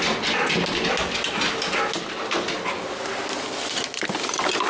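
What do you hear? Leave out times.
Pet dogs stirring excitedly at the prospect of a walk.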